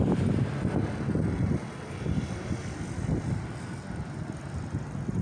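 City street traffic passing, with wind buffeting the microphone. It is louder for the first two seconds, then eases a little.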